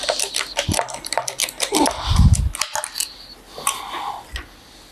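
Hand tools working at an injector on a Hyundai D4CB diesel cylinder head: irregular sharp metal clicks and taps, with one dull thump about two and a half seconds in. The clicking stops about four seconds in.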